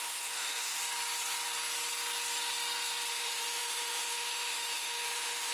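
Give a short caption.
Small two-stroke gas hedge trimmer.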